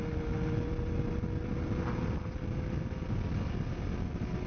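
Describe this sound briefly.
Caterham Seven race car's engine at speed, heard onboard over heavy wind and road rumble.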